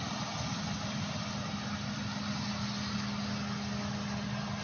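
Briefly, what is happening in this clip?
Claas Lexion combine harvester running steadily while harvesting, its engine a constant drone that eases a little as it moves away.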